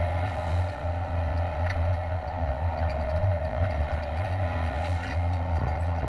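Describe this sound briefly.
Ford Escort Mk2 Cosworth race car's engine heard from inside the cabin at racing speed, its revs rising and falling as it accelerates and shifts.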